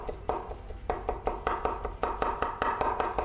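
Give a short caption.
Chef's knife chopping diced raw salmon on a wooden cutting board, mincing it fine.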